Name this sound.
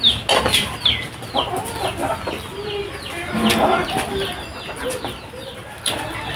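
birds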